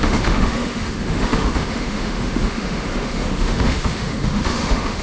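Full-suspension mountain bike (Giant Reign 29er) rolling downhill on a dirt and root trail: a steady, uneven rumble of the tyres on the ground with the bike's rattle.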